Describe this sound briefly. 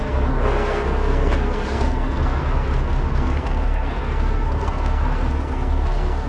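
Steady low rumble of a sportfishing boat's engine, mixed with wind buffeting the microphone.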